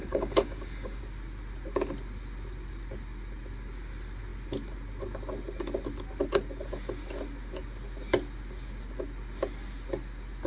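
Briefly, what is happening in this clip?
Disc detainer pick working inside an Anchor Lås disc detainer padlock core. Faint, irregular small metal clicks and scrapes as the pick turns the discs under tension.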